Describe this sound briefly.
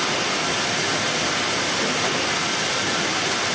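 Steady loud hiss-like factory machinery noise around a Fuji box-palletizing robot at work.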